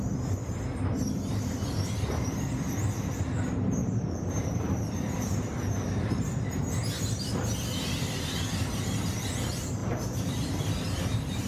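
Old cable elevator running in its open steel shaft: a loud, steady rumble and rattle with a faint, wavering high squeal.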